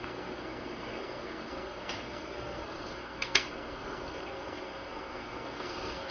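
Steady low kitchen hum, with a light click about two seconds in and a sharper click about three and a half seconds in as utensils knock against an aluminium cooking pot.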